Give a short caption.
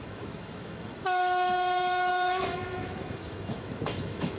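A passenger train rumbles along the rails.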